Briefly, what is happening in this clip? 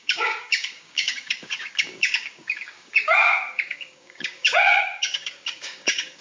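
A pair of cockatiels calling while mating.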